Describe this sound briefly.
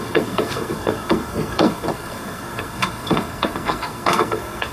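Hand screwdriver driving a screw through a kayak pad eye into the hull: a run of irregular clicks and ticks as the handle is turned and re-gripped.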